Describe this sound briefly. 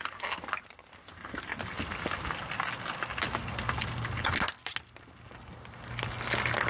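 Car tyre rolling slowly over plastic-capped drink cartons and plastic cups of fruit jelly, crushing them: crackling and crunching plastic, with several sharp loud cracks as they burst.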